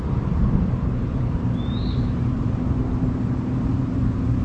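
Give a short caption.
Fishing reel being cranked steadily to retrieve a lure, a steady hum over a low rumble.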